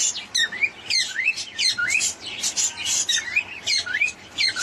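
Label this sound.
cockatiel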